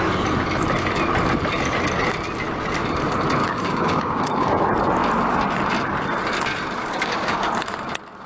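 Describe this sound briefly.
Bicycle rolling fast on a tarmac road, heard from a handlebar-mounted camera.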